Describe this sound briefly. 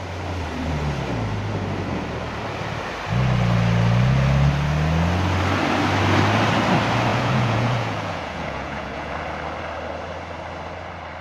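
An off-road car's engine revving hard as it drives through deep mud and water. The pitch rises and falls with the throttle.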